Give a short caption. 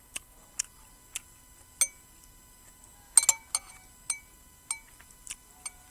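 Metal spoon clinking and scraping against a ceramic soup bowl.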